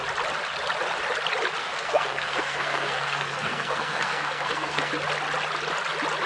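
Shallow trout creek running over riffles: a steady rushing of moving water.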